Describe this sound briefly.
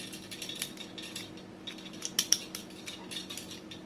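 Hard plastic toy pieces being handled and set down on a wooden tabletop: irregular clicks, clacks and light rattles, including plastic toy handcuffs being worked.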